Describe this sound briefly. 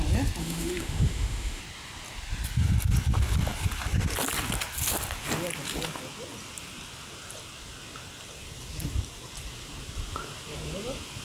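Footsteps on dry dirt and grass, with rumbling and handling noise on the phone's microphone.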